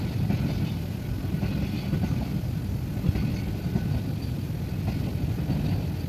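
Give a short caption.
Freight train wagons loaded with shipping containers rolling past, a steady low rumble.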